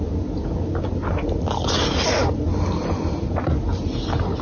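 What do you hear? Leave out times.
Close-miked eating sounds: fingers squishing and mixing rice into mutton curry, with wet chewing and lip-smacking.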